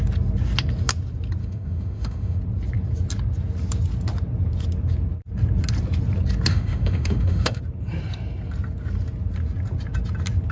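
Fuel rail and injectors being handled and pressed into a lower intake manifold: scattered light metal clicks and clinks over a steady low hum.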